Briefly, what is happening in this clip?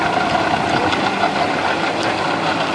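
Outboard motor of a racing inflatable boat running with a steady whine, over a steady hiss of water and wind.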